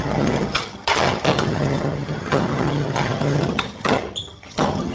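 Skateboard wheels rolling on a wooden mini ramp, broken by several sharp clacks of the board and trucks hitting the metal coping. The loudest clacks come about a second in.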